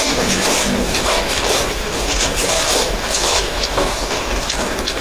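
A person slurping noodles from a bowl and chewing: a run of short, irregular mouth sounds.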